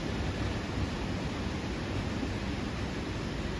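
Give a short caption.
Small forest waterfall and stream.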